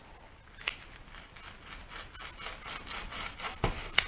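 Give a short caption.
A thin hand-held bit twisted into lath-and-plaster, scraping and grinding faintly in many quick repeated strokes as it bores small holes along a crack.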